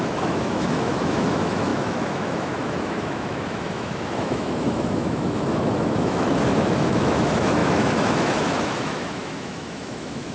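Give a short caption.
Small ocean waves breaking and washing up a sandy beach, the surf swelling and easing in slow surges.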